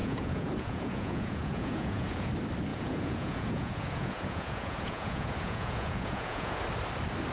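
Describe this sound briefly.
Fast-flowing creek water rushing steadily, with wind buffeting the microphone in gusts.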